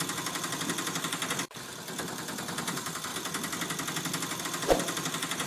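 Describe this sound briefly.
Small engine running with a rapid, steady chug, the sound of an auto rickshaw's engine laid over the toy's movement.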